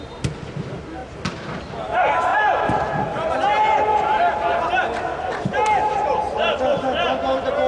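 A soccer ball is kicked with a sharp thud about half a second in, followed by a second thud a second later. Then several voices shout and call out over one another, louder than the kicks.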